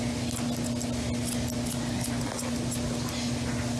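Grooming scissors snipping fur from a dog's paw in short, irregular cuts, over a steady low hum.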